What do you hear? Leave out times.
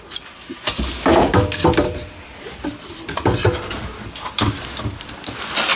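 Irregular clinks, knocks and clatter of metal plumbing parts being handled.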